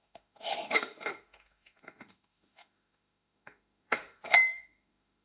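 Metal parts of a stovetop moka pot clinking as it is taken apart by hand: a short clatter about half a second in, then two sharp clinks half a second apart near the end, the second ringing briefly.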